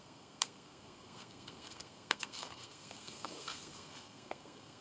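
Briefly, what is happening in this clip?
Paper pages of a colouring book being turned by hand: rustling as each page is lifted and laid over, with several sharp paper snaps.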